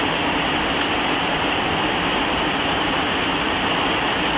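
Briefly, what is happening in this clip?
Heavy rain falling steadily, an even hiss with no breaks.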